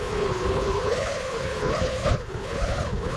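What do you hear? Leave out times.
ImpulseRC Alien FPV racing quadcopter's brushless motors whining, the pitch swinging up and down again and again with quick throttle changes, over a low rumble.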